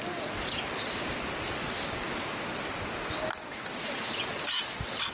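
Outdoor ambience: small birds chirping over a steady rustling hiss, with one sharp click about three and a half seconds in and a quick run of knocks or clicks near the end.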